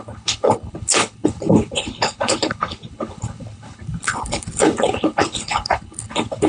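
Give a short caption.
Close-miked eating: fingers squishing and mixing rice with curry gravy, with wet chewing and lip-smacking as handfuls go to the mouth, in irregular sticky clicks and squelches.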